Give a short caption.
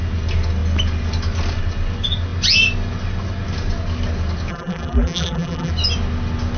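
Caged European greenfinches calling.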